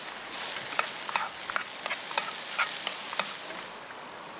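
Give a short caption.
Diced vegetables and ground beef sautéing in butter and oil in a casserole pot, sizzling as a spatula stirs them, with many short scattered clicks.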